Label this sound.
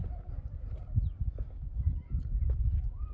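goat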